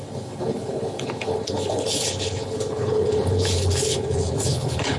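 A paper tissue rustling and crinkling in the hand, with small handling clicks, over a low steady hum. The crackle thickens from about one and a half seconds in, and there is a sharp click just after five seconds.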